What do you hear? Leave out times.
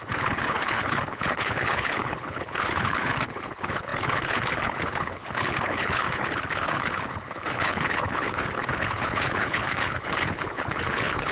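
Passenger train running at speed, heard from an open doorway of the coach.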